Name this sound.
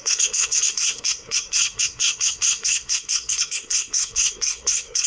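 bird chick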